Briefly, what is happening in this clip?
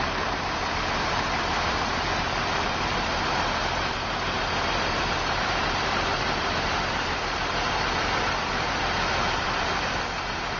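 Large coach bus's diesel engine idling, a steady heavy rumble with a constant hum.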